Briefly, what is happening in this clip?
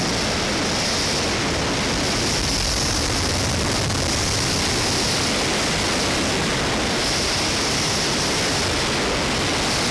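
Loud, steady rush of wind buffeting the microphone, with a high, even whir from a zip-line trolley's pulleys running along the steel cable.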